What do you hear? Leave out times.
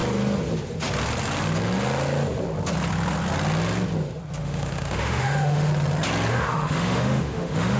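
Rock-crawler buggy's engine revving in repeated throttle bursts, its pitch climbing and falling over and over as it works over boulders, with brief lulls between the bursts.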